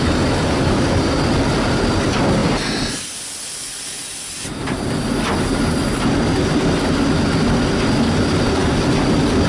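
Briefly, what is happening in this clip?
Cab noise of the moving steam locomotive S.P.L.CO. #28: a steady, dense rumble and clatter of running gear and wheels on the rails.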